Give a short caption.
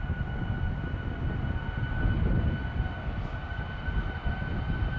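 Airbus A340-600's four Rolls-Royce Trent 500 turbofans at take-off thrust during the take-off roll: a steady high whine over a deep rumble.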